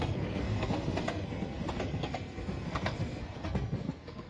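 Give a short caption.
JR Shikoku 2700-series diesel limited express train passing close at speed.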